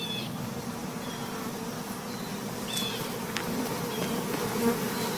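Honey bees buzzing in a steady hum at the entrance of a hive box. They are returning field bees agitated to find their colony moved, and some are fanning at the entrance to spread the queen's pheromone. A few short high chirps sound over the hum, at the start and about three seconds in.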